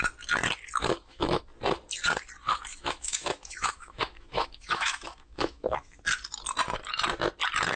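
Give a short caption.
Ice being bitten and chewed close to the microphones: a fast, continuous run of crisp crunches and cracks.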